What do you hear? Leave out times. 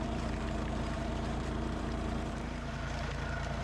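Honda HS828 tracked snowblower's engine running steadily, out on test after its belts were replaced.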